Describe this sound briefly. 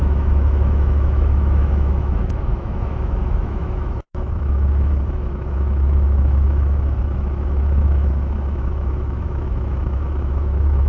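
Steady low road and engine rumble of a vehicle cruising at freeway speed, about 64 mph, picked up by a dashcam's microphone inside the vehicle.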